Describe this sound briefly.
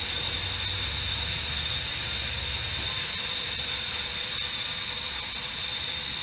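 Steady high hiss with a thin steady whistle-like tone in it, and low rumbles now and then.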